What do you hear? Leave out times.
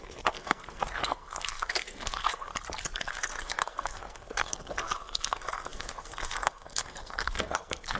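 Rottweiler chewing and biting raw chicken, a dense, continuous run of wet smacking and chewing clicks.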